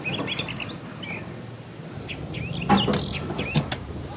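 Small birds chirping in short, repeated rising-and-falling notes, faint over a low steady hum, with a brief louder clatter about three seconds in.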